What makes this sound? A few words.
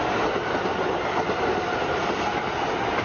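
train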